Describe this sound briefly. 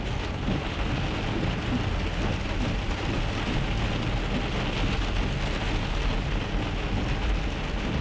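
Rain and hail pelting the car's roof and windshield, heard from inside the moving car as a dense, steady hiss over the low rumble of the car on the wet road.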